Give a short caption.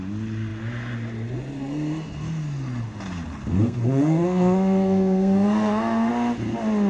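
Rally car engine on a stage run, working up through the revs.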